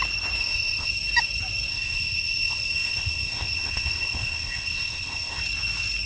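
Steady high-pitched insect drone in forest, with a few brief chirps over it, the sharpest about a second in, and a low rumble underneath.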